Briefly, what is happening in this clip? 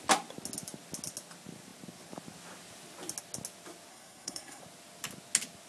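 Scattered keystrokes and clicks on a computer keyboard.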